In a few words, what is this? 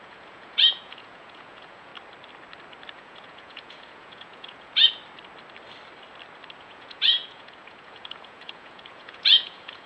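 animal call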